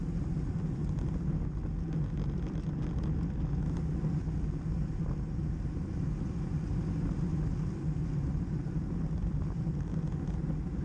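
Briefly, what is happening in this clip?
Steady wind rush on the microphone with tyre and road noise from road bicycles riding at race speed on asphalt.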